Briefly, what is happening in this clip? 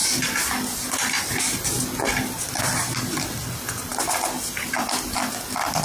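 Sheet of origami paper being handled and folded against the pages of a book close to the microphone: faint, irregular paper crinkles and rustles with soft clicks.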